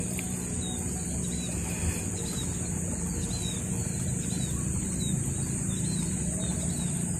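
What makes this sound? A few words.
munia flock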